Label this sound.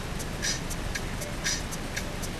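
turn signal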